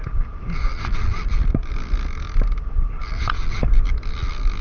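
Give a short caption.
A conventional saltwater reel being cranked hard to bring in a hooked king mackerel: its gears whir and click in uneven spells as the handle turns, over low wind rumble on the microphone.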